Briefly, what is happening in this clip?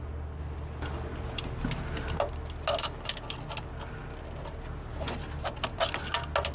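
Metal tools and brass fittings clinking and tapping while a fuel pressure sensor line is threaded onto a diesel engine's fuel filter banjo bolt and tightened.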